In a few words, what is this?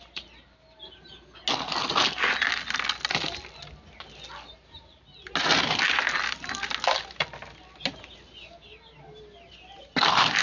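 soil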